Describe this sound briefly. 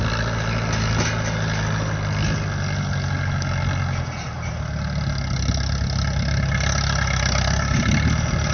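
Shibaura SD4000 tractor's diesel engine running steadily as it pulls a trailer loaded with sacks of rice.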